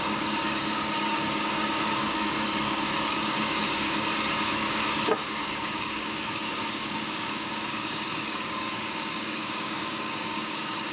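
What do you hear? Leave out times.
Vertical band sawmill running steadily while its blade cuts a hard acacia log.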